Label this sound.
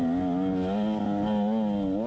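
dirt bike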